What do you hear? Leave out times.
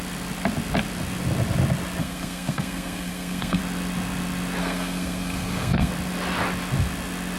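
Handling noise: a series of short knocks and taps, about eight in all.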